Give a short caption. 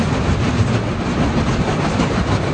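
Passenger train running at speed, heard from inside a coach: a steady rumble of wheels on rail with a faint clatter, as it crosses a river bridge.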